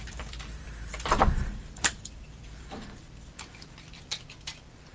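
Pump-mist bottle of Dylusions Shimmer Spray being sprayed: a louder puff about a second in, then a run of short, faint clicks and puffs.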